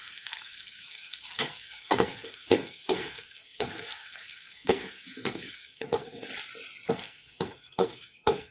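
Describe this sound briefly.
Pork, carrots and potatoes sizzling in a metal wok as they are stirred together.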